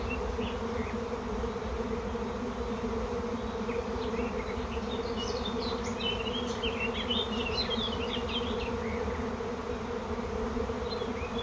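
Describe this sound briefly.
Honeybee swarm in flight: thousands of bees on the wing, leaving the hive with the old queen, make a steady, dense buzzing hum.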